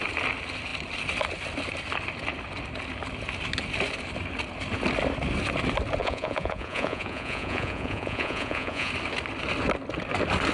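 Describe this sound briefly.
Mountain bike rolling over dry, leaf-covered dirt singletrack: a steady rustle and crunch of tyres on leaves.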